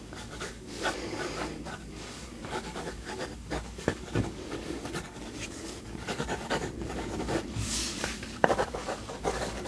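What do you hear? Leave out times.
Pencil sketching on a paper pad.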